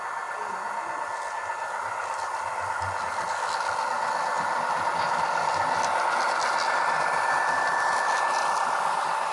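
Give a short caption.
A model freight train running on layout track: a steady small-motor whine from the model locomotives, with the wheels rattling over the rails.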